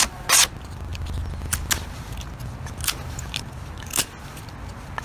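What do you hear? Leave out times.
Ball-bearing flipper folding knife being flicked open and shut: sharp metallic clicks as the blade snaps out and locks and as it is closed. A few single clicks well apart.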